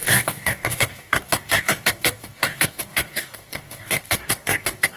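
Quick, uneven light taps, about five or six a second, of a small wooden-handled tool on a plywood mold frame filled with wet cement, knocking it so the cement settles level.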